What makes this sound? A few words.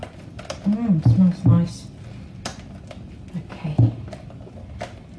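spoon in bowl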